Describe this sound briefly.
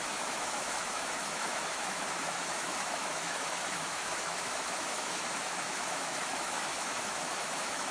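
A small stream running over rocks: a steady, even rush of water that does not change.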